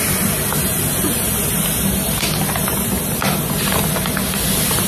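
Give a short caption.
Redmond Real Salt pouring from its bag into an empty plastic bucket.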